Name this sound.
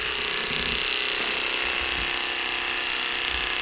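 hair clipper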